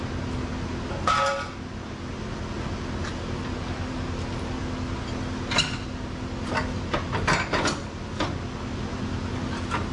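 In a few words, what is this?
hand tools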